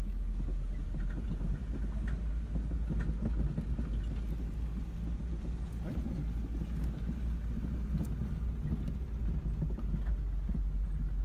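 Car driving on an unpaved dirt road, heard from inside the cabin: a steady low rumble of engine and tyres with scattered small knocks and rattles from the rough surface.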